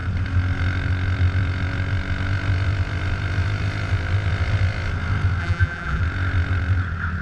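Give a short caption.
Dirt-oval racing kart's small engine heard from on board at racing speed.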